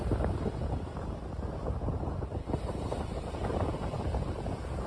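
Small waves breaking and washing up a sandy beach, with wind buffeting the microphone in a steady low rumble.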